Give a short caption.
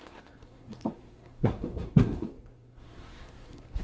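Crinkling and rustling of a fabric cat tunnel as a kitten moves about inside it, in irregular bursts.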